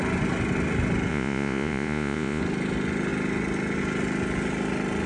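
Engine idling steadily, with an even hum and no change in speed; it cuts off suddenly near the end.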